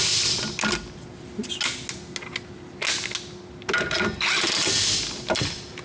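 DeWalt 20V brushless cordless impact wrench driving the front brake caliper anchor bracket bolts, in two bursts of rapid rattling hammering about four seconds apart, the second one longer.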